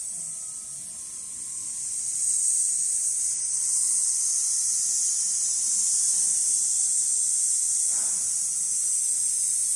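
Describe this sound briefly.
Large-format computerized pattern sewing machine stitching leather.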